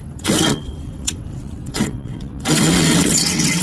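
Milwaukee cordless drill boring into a welded steel frame bar: a short burst of drilling about half a second in, then a longer steady run starting near the end, the motor whining as the bit cuts the steel.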